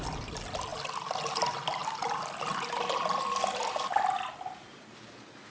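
Wine pouring from a bottle into a glass, faint liquid trickling and gurgling that dies away about four and a half seconds in.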